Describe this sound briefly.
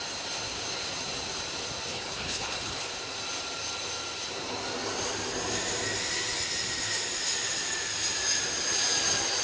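An F-35C's Pratt & Whitney F135 jet engine running at taxi power on a carrier flight deck.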